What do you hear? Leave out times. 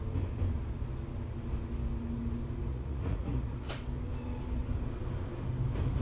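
KiHa 120 diesel railcar running, heard from on board.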